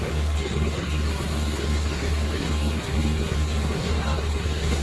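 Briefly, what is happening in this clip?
Vermeer D10x15 Navigator horizontal directional drill rig running steadily, its diesel engine giving a deep, throbbing low drone throughout.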